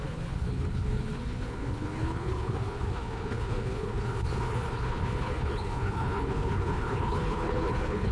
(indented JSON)
{
  "title": "Scarborough, UK - motorcycle road racing 2017 ... sidecars ...",
  "date": "2017-04-22 09:59:00",
  "description": "Sidecar practice ... Bob Smith Spring Cup ... Olivers Mount ... Scarborough ... open lavalier mics clipped to sandwich box ...",
  "latitude": "54.27",
  "longitude": "-0.41",
  "altitude": "147",
  "timezone": "Europe/London"
}